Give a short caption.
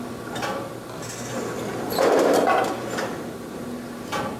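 Golf balls rolling and knocking together along the metal feed rail of an automatic golf tee system, in three short rattling bursts.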